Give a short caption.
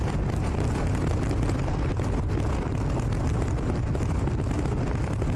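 Fireworks barrage: a continuous, loud rumble of aerial shell bursts with dense crackle running through it.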